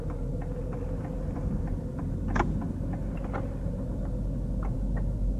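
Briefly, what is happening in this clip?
Car cabin noise while driving: a steady low rumble of the moving car heard from inside.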